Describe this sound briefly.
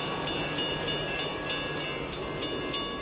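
A grade-crossing bell rings rapidly and steadily while the tail of an Amtrak passenger train rolls away and its rumble fades.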